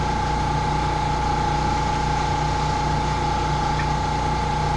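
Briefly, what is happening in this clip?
Airbrush air compressor running steadily with a constant high whine, and air hissing through the airbrush as the paint is sprayed.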